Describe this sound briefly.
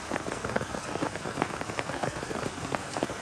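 Heavy rain falling steadily, a dense even hiss of drops hitting the ground and surfaces.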